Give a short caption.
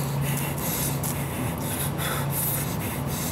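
A man's heavy breathing, short noisy breaths at irregular intervals, over a low steady hum.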